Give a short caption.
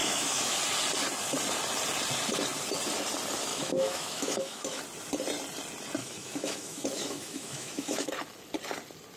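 Chopped tomato sizzling in hot oil and spice paste in a metal kadai, with a metal spatula scraping and clinking against the pan as it is stirred.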